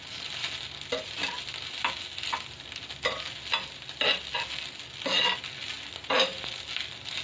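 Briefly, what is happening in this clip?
Fried rice and egg sizzling in a cast-iron pan with a steady hiss, while a metal spoon and fork stir and scrape it, giving repeated scrapes and clinks against the pan.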